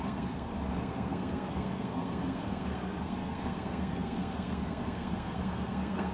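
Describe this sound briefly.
Battered fritters deep-frying in a kadai of hot oil.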